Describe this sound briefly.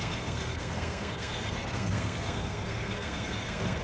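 Cardboard laminating machine running: a steady mechanical rumble and rattle.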